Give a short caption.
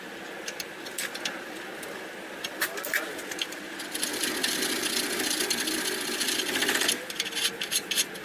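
Hand file rasping back and forth in the slot of a cast aluminium fly cutter body held in a vise, widening it to take a quarter-inch tool steel bit.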